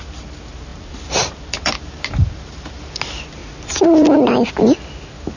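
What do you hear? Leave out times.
Light clicks and taps of small objects handled on a desk.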